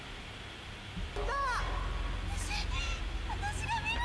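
Anime film dialogue playing: a man's high-pitched voice shouting in Japanese, starting about one and a half seconds in, over a low rumble.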